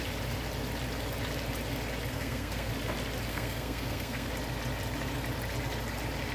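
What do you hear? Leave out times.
Pork pieces sizzling and bubbling steadily in oil and thickening sauce in a frying pan.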